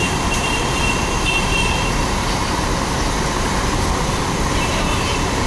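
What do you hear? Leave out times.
Steady city street traffic noise with a city bus's engine running close by.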